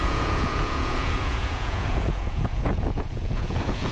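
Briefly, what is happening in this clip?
Loud wind noise rushing over the camera microphone on a moving KTM motorcycle, with the bike's engine and tyre noise as a steady low rumble underneath.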